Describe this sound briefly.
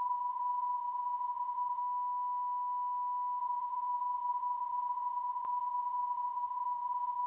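A steady 1 kHz line-up tone, the reference tone that goes with colour bars for setting audio levels.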